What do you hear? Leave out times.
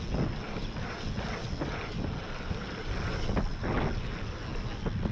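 Wind rushing over an action camera's microphone as a mountain bike rides fast down a dirt trail, with knocks and rattles from the bike over bumps all the way through.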